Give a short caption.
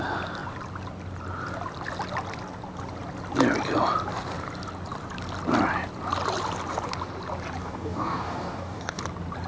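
Water sloshing and splashing beside a boat as a walleye is handled at the surface to be unhooked.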